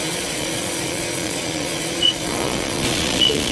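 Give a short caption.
Haas EC-400 horizontal machining center standing idle with its door open, its fans and pumps giving a steady mechanical hum.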